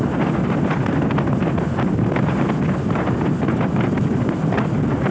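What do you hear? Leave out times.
Steady wind noise on the microphone of a moving motorcycle, with engine and tyre noise on a wet road underneath.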